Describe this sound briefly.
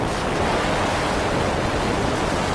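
Steady loud rushing of wind over the microphone in the open cockpit of an ultralight trike in flight, with the engine running underneath.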